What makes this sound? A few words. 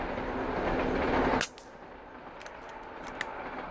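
air rifle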